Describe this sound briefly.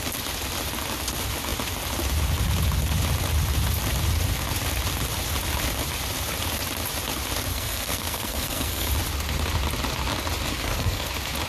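Heavy rain falling steadily during a thunderstorm.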